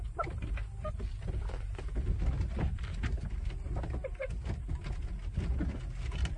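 A flock of chickens moving about in a coop, with a few short soft clucks and scattered clicks and scuffs of feet on the wire floor.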